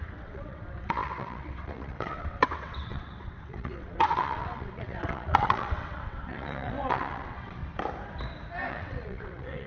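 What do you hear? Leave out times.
Pickleball rally: a series of sharp pops from a paddle striking the hard plastic ball.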